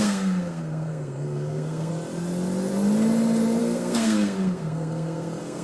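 Turbocharged Honda D-series four-cylinder heard from inside the cabin, pulling at full throttle. The revs climb, fall at a gear change just after the start, climb again toward about 7,000 rpm and fall at a second shift about three and a half seconds in. Each shift brings a brief rushing hiss.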